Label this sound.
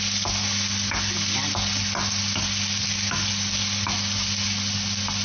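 frying food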